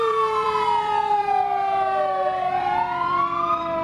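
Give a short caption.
Loud fire truck sirens.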